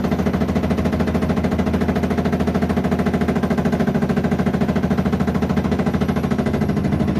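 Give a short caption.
Bush Rapid 15 washing machine on its final spin.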